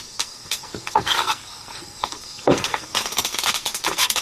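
Scattered light clicks, a sharp knock about two and a half seconds in, then dense crackling and rustling.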